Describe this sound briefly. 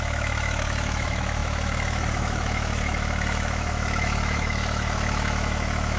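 Swaraj 735 FE tractor's three-cylinder diesel engine running steadily under load as it drags a cultivator on iron cage wheels through flooded paddy mud.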